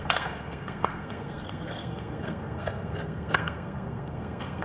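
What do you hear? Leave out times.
Large tailoring shears snipping through coat fabric.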